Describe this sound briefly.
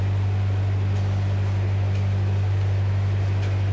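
Narrowboat's diesel engine running steadily as the boat cruises, a constant low drone heard inside a brick canal tunnel.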